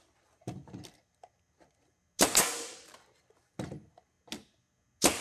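Pneumatic roofing nailer firing twice, about three seconds apart, driving nails through corrugated aluminum corner flashing into the roof. Each shot is a loud sharp double crack that trails off. Softer handling knocks fall between the shots.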